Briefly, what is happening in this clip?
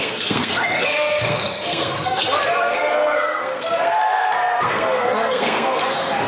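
Basketball being dribbled on a gym's wooden court, with repeated ball thuds, sneakers squeaking on the floor and voices calling out, all echoing in a large hall.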